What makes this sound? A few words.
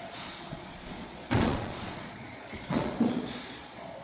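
sandbag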